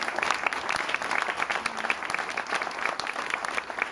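A small group of people clapping their hands in applause, many separate claps close together.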